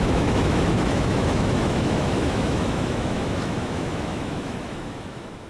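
A steady rushing noise with no tune or beat, sea-like in character, fading gradually until it is almost gone at the very end.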